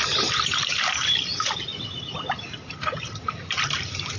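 A hand digging and groping in wet mud and shallow water at a mud crab's burrow: irregular squelches, sloshes and drips, busiest in the first second and then thinning to scattered drips.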